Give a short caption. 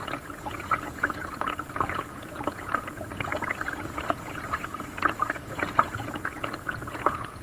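Paddling a small boat on a lake: paddle blades dipping and water splashing and lapping against the hull in a steady, irregular patter of small splashes.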